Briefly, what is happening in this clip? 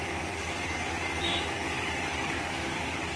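Steady low rumble of idling vehicle engines amid street traffic.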